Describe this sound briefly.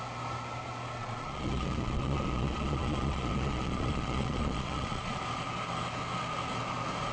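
Handheld laser paint-stripping system working on an aluminium aircraft panel.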